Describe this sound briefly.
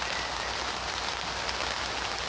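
Steady rain falling: an even hiss with scattered drip ticks.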